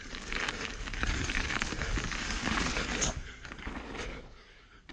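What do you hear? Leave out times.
Trail noise of a 2023 Norco Fluid mountain bike descending dirt singletrack, heard from a rider-mounted camera: tyres on dirt, the bike rattling over bumps and wind buffeting the microphone, with sudden thumps throughout.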